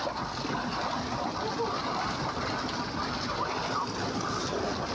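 Water splashing and dripping off a fishing net and its float line as it is hauled wet over the side of a boat, over the steady running of the boat's engine.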